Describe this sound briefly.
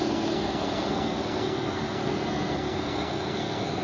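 John Deere self-propelled forage harvester chopping maize, with a tractor's engine running alongside: a dense, steady machinery drone.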